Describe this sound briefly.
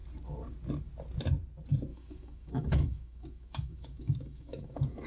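Hands handling sealed lead-acid batteries on a workbench: irregular clicks, clacks and knocks of the plastic battery cases being pulled apart and set down, with some scuffing.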